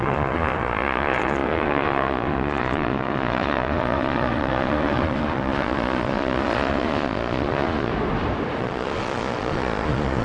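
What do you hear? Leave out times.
British Airways Boeing 787-8 Dreamliner's twin jet engines on landing approach with gear down: a steady, loud rushing roar.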